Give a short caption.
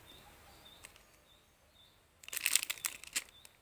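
Plastic lollipop wrapper crinkling and crackling in the hands.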